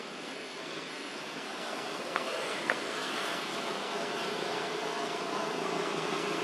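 A distant motor's steady drone, growing gradually louder, with two faint clicks about two and a half and three seconds in.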